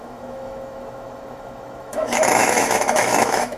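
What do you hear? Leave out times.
Arc welding.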